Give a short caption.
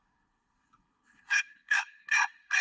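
Turkey yelping.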